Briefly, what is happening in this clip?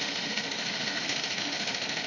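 Homemade syringe-piston steam engine, fed by a candle-heated soda-can boiler and turning a CD flywheel and small DC motor, started by a hand turn: a few separate clicks.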